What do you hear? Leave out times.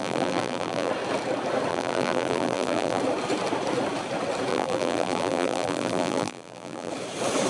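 Wind rushing over the microphone of a camera on a road bike's handlebars while riding at speed, a steady rushing noise.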